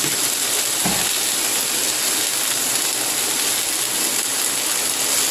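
Steady sizzling of onions and green chillies frying in oil in a pan with boiled potato pieces, the pan still on the heat. There is a soft knock about a second in.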